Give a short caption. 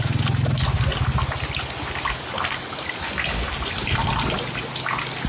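Small rocky stream splashing and trickling over low cascades, with many small drips and splashes. A few low rumbles swell and fade.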